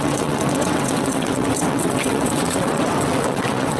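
Outdoor background noise: a steady low hum with faint, scattered light clicks and rustles.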